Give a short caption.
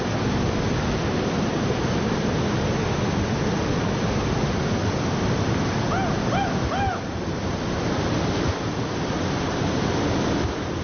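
Whitewater rapid rushing over boulders: a loud, steady wash of churning river water.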